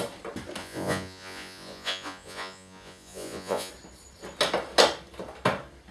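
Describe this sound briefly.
Scattered metallic knocks and clicks from a sheet-metal fluorescent tube fitting being handled and shifted against the ceiling, about nine in all.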